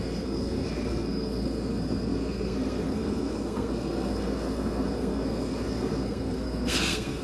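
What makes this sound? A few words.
sheet-metal brake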